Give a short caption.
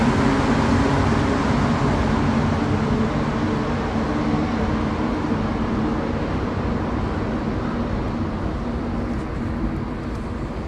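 Rubber-tyred Montreal Metro AZUR train running in the tunnel, a loud steady rush of running noise. Its traction motors whine in a few tones that slowly climb in pitch while the rush gradually eases.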